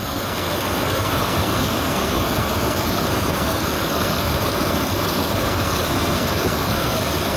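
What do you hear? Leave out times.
Small creek waterfall splashing over rocks into a pool.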